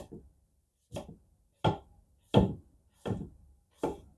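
Daggerr Resident folding knife slicing a green apple on an end-grain wooden cutting board, the blade knocking on the board at the end of each cut. There are six cuts at an even pace, a little under a second apart.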